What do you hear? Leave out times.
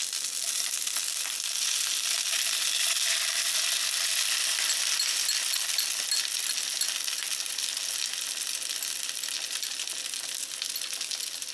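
Non-stick frying pan sizzling steadily on a portable gas stove as egg-coated rice is tipped in and stir-fried with chopsticks. Chopsticks click against the bowl and pan.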